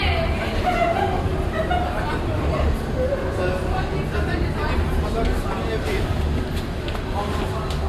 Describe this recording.
soundmap: köln/ nrw, rolltreppeneinfahrt und gang durch die neumarkt unterführung, passage nachmittags, rolltreppenauffahrt platz mitte, project: social ambiences/ listen to the people - in & outdoor nearfield recordings